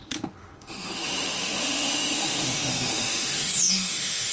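A click, then a cordless drill-driver runs steadily for nearly four seconds, backing out a mounting screw to take off the amplifier. It briefly gets louder near the end and then stops abruptly.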